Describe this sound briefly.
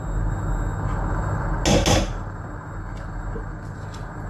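A few sharp knocks and clinks as a knife and a plastic butter tub strike the rim of a wok while butter is scooped into it.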